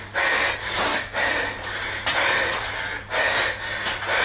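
A man breathing hard from exertion during a lunge set: a string of quick, forceful exhalations, roughly one a second.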